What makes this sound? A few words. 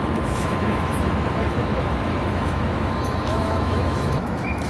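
crowd ambience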